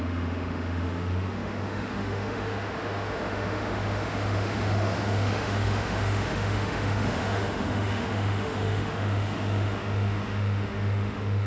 arrêt Moutonnerie rêve du loup - arrêt Moutonnerie
Tram arriving and departures, voices at the Tram Station Moutonnerie rêve du loup
wednesday april the 22th
Zoom H4 with AT8022
22 April 2015, 16:18